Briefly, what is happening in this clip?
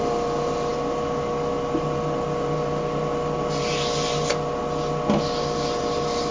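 Wood lathe running with a steady motor hum and whine while sandpaper is held against a spinning banksia-pod and dyed-epoxy pen blank, giving a soft hissing rub in two stretches.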